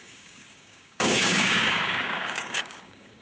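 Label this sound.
gun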